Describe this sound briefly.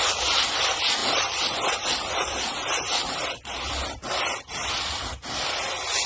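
Hand sanding a cement feather-finish skim coat on a countertop with a sanding block: sandpaper rubbing back and forth over the hardened surface.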